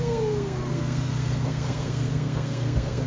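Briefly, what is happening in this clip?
Speedboat engine running steadily under way.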